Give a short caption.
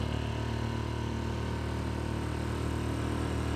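Mercury 3.5 HP single-cylinder four-stroke outboard motor running steadily at full throttle, pushing the boat forward.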